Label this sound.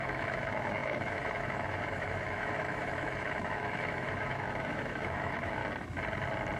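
turntable motor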